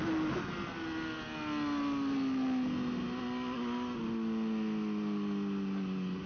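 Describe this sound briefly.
Onboard sound of a superbike engine at race pace.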